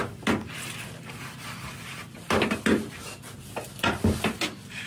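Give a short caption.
A string of sharp knocks and clatters in small clusters as a worker handles a tile mould on a hand-operated tile press.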